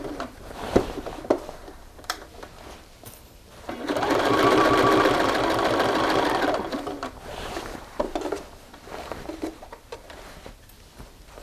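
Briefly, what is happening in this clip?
Bernina sewing machine edge-stitching a shirt collar stand in short runs.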